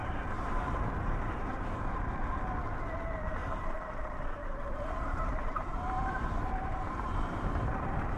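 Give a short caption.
Sur-Ron Light Bee X electric dirt bike riding a rough dirt track: the electric motor's whine rises and falls in pitch with the throttle, over the rumble of wind and tyres.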